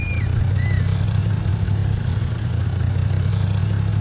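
Four-wheel-drive jeep's engine running steadily as it drives along a grassy track, heard from inside the cab. A few short, high chirps sound in the first second.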